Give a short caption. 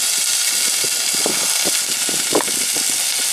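Meat sizzling on a hot grill pan: a steady hiss with scattered pops and crackles of spitting fat.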